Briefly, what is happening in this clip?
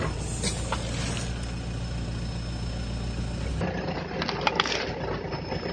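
Car engine running at low speed, with sharp cracks and clicks of plastic toys snapping and crunching under its tyre.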